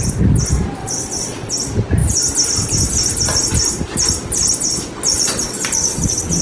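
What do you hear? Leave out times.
Insects chirping in a dense, rapidly pulsing high trill, broken by short pauses, over irregular low thumps and rustles.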